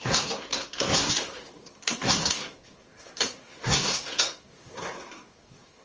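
Yamaha Jog CG50 scooter's 50cc two-stroke engine being kick-started over and over, about once a second. Each kick gives a short clattering whirr as the kick-start spins the engine over, and the engine never fires.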